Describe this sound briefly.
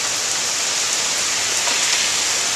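Steady, even hiss of rain falling in a thunderstorm, with no thunder heard.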